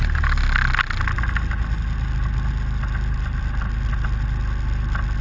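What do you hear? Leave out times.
Snowmobile engine heard on board, running under way with a constant rattle; it holds steady and eases for a while.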